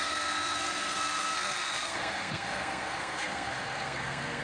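Water-cooled circular saw blade of a CNC stone-cutting machine running in a stone slab, a steady mechanical noise with a thin whine that fades out about two seconds in, when the high hiss also drops away, leaving a low hum.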